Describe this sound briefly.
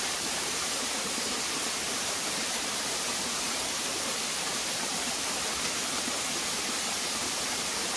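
Small, shallow forest stream running over rocks with a steady, even rush of water.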